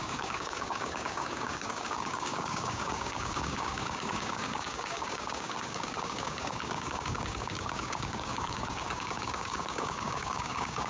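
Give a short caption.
Horses' hooves clattering on asphalt in a rapid, even rhythm.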